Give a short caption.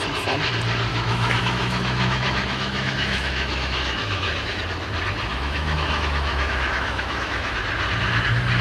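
LNER A4 Pacific steam locomotive 60009 Union of South Africa working its train away from a start, its exhaust beating over a steady hiss of steam, with wheels clicking over the rail joints.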